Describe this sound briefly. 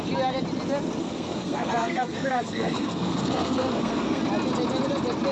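A boat engine running steadily on the river, with people's voices chattering over it.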